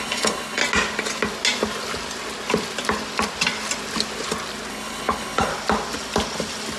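A utensil knocking and scraping against a stainless steel Instant Pot inner pot as ground beef and onions are stirred while browning on sauté. The knocks come irregularly, a few a second at times, over a faint steady hum.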